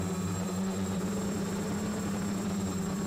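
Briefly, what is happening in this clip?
Quadcopter's four Turnigy D2830 1000KV brushless motors and propellers humming in flight, the pitch wavering slowly up and down as the motor speeds are adjusted, with a steady high whine above it. Heard from a camera mounted on the drone's frame.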